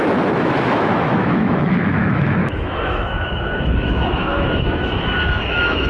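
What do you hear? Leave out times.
Lockheed Martin F-35 fighter jet's F135 turbofan passing close overhead: a loud broad jet rush.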